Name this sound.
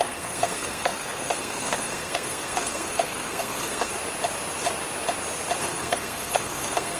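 ticking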